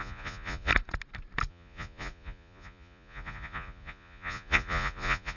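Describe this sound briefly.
Mountain bike ridden fast over rough, stony ground: tyres crunching on gravel and the bike rattling in dense, irregular clicks and knocks, over a steady low rumble.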